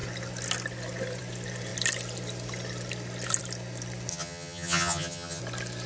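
Aquarium water trickling and splashing into a hang-on overflow box as it refills after the return pump is switched back on, with a few brief louder splashes, over a steady low hum from the running pump.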